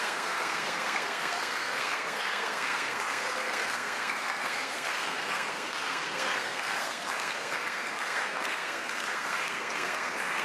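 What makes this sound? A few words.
audience applause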